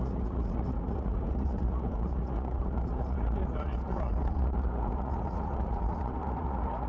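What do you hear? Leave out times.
Steady road noise inside a car moving at motorway speed: tyres on the tarmac, engine and wind.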